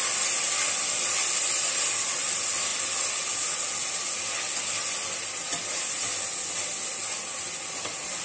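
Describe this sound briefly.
Raw chicken pieces sizzling in hot oil in a steel pot, with the hiss starting as the meat goes in and running on steadily while a wooden spatula stirs it, giving a few light knocks against the pot.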